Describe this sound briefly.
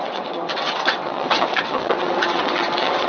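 2004 Mitsubishi Lancer rally car's engine running at speed on a gravel road, heard from inside the cabin, with loose gravel clicking and pinging against the car.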